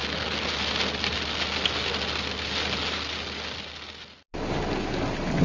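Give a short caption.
Heavy rain drumming on a car's windscreen and roof.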